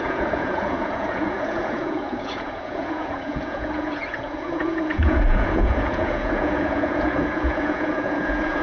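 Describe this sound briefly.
Underwater pool ambience picked up by a submerged camera.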